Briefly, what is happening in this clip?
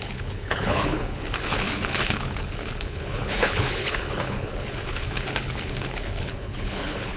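Clumps of crunchy Nexo powder crushed in gloved hands and sifted through the fingers: continuous crumbly crunching and crackling.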